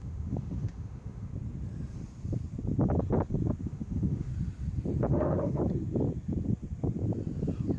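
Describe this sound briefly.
Footsteps on a muddy field track with wind rumbling on the phone's microphone. The sound is loud in long stretches, with short quieter breaks.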